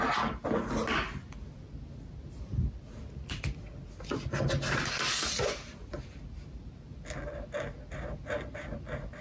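Paper and marker handling: a short rustle and clatter as a pen is picked from the row, then a louder rustle with a couple of sharp clicks as the paper sheet is slid and turned on the table. Near the end, a dual brush pen scratches across the paper in quick short colouring strokes, several a second.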